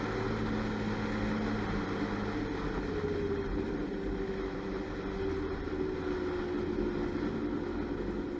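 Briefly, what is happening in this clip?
Honda Forza 300 scooter's single-cylinder engine running at road speed, heard from on board with wind noise; its drone rises and falls gently with the throttle.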